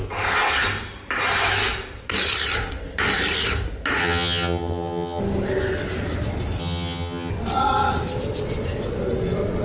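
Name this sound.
metal file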